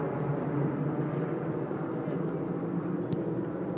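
Steady low outdoor background noise on a football pitch, with one sharp thud of a football being kicked about three seconds in.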